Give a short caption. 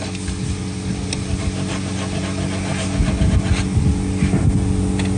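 A hand saw flush-cutting wooden dowels with a few soft strokes.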